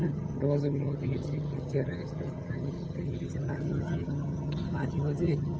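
People talking over a steady low hum.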